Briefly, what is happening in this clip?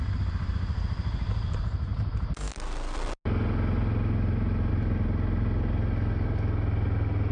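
Quad bike (ATV) engines running as the quads drive through mud.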